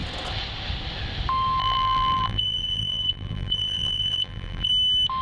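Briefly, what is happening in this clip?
VHF marine radio (Standard Horizon Matrix AIS/GPS) sounding a weather alert.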